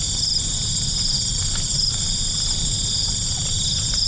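Insect chorus: several steady high-pitched drones, with a short buzzing pulse recurring about once a second, over a low rumble.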